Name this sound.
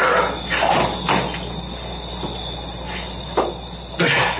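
exercise breathing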